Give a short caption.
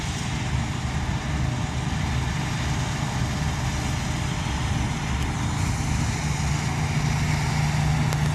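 CLAAS combine harvester running steadily as it cuts wheat.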